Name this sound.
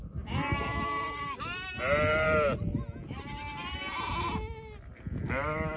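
sheep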